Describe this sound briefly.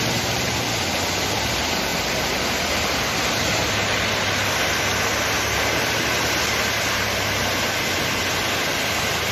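Muddy floodwater of a mudflow rushing across a road, a steady loud wash of water noise.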